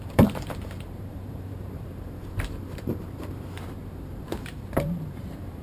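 A handful of sharp clicks and crackles as a stiff woven Kevlar hybrid sheet is pressed and flexed by hand, the loudest about half a second in, over a low steady hum.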